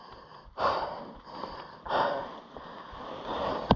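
A person breathing hard after going over a mountain bike's handlebars, with two heavy exhales about a second apart. A sharp click comes near the end.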